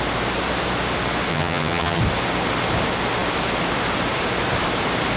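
Steady open-air background hiss with a faint high chirp repeating about three times a second, and a single low thump about two seconds in.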